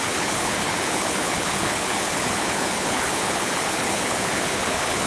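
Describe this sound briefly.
Heavy rain pouring steadily, an even, dense hiss with no thunderclaps.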